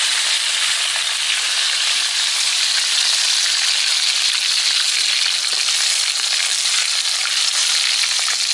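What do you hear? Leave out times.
Pieces of water snake frying in hot oil in a wok.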